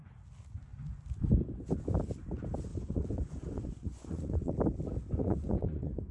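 Cocker spaniel chewing and mouthing a fabric frisbee disc: a fast, irregular run of soft crunches and knocks, getting louder about one and a half seconds in.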